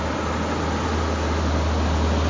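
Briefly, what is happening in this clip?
Automated side-loader garbage truck's diesel engine revving up as the truck pulls away. After a short lull, a garbage truck's engine comes in faint, grows steadily louder as the truck approaches.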